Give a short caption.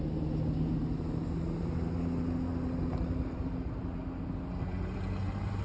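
Car engine and tyre noise on a paved road, heard from inside the moving car: a steady low rumble, with the engine note rising and falling a few times as the speed changes.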